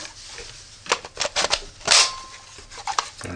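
Plastic clicks and knocks as a 3D-printed power supply case is handled and fitted onto a Parkside 20 V drill battery. One loud snap comes a little over one and a half seconds in, followed by a brief steady tone.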